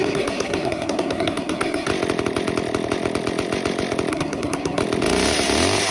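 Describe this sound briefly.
McCulloch MAC 10-10 two-stroke chainsaw on its first start after months of sitting.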